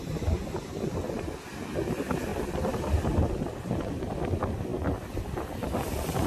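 Gusty storm wind from Hurricane Henri buffeting the microphone, with the rush of ocean surf underneath.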